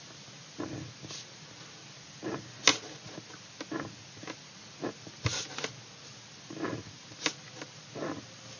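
Short pencil strokes scratching on paper along a ruler, drawing the columns of a bar graph, in a string of separate strokes, with a few sharp clicks among them.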